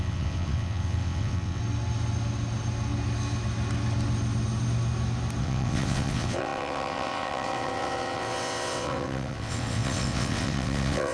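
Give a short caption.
Diesel freight locomotive rumbling past with a low engine drone.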